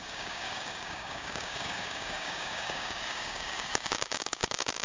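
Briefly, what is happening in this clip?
Ground firework fountains hissing steadily as they spray sparks, with scattered crackles.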